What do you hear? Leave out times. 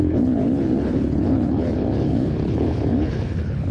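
Dirt trail motorcycle engine running and revving up and down while riding over a rough, rocky track, with rattling and knocks from the bike over the bumps.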